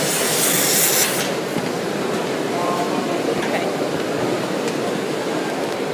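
Packaging machinery running in a busy exhibition hall, a steady mechanical din with distant voices in it. A burst of hiss rises over it in about the first second and a half.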